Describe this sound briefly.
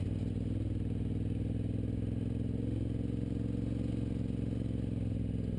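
KTM 950 Adventure's V-twin engine running steadily as the motorcycle rides a rough dirt track.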